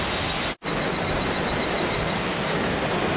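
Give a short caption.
Mountain stream rushing steadily.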